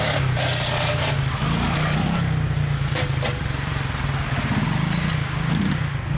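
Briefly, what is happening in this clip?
Small street motorcycle engines running and revving, their pitch rising and falling as the throttle is worked.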